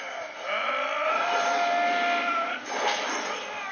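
Soundtrack of an anime episode: one long, steady pitched sound held for about two seconds, followed by a short burst about three seconds in.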